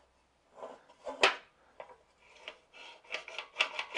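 Briggs & Stratton recoil starter being pulled out and let wind back, the new rope rasping through the housing's eyelet, with a quick run of ticks in the second half as it rewinds. It retracts smoothly, a sign that the recoil spring and new cord are working.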